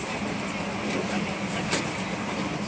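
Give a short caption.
Steady running noise inside a JR 117 series electric train car as it travels along the line: wheels rumbling on the rails, with a couple of faint clicks.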